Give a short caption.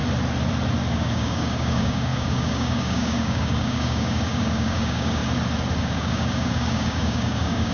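Terex RH170 front shovel mining excavator's diesel engine running under load as it digs into the face and lifts a full bucket: a loud, steady, low drone.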